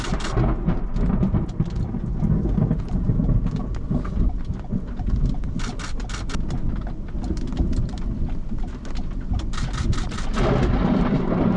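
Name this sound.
thunder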